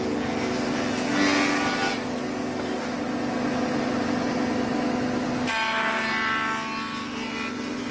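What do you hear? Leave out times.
Woodworking machines running steadily with a hum.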